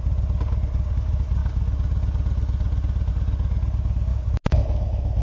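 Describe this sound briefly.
Motorcycle engine running at low speed, a steady low sound.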